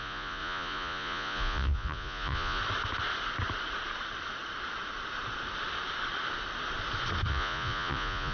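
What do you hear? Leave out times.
Whitewater rapids rushing steadily, heard from a kayak through a GoPro camera, with irregular low knocks and splashes against the boat.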